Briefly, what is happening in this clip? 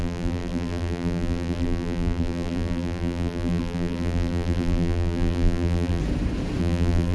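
Cabin noise of a 1967 Ford Mustang cruising: its 200 cubic inch inline six running steadily on a freshly rebuilt Holley 1940 one-barrel carburetor, under a steady rumble of road and wind noise.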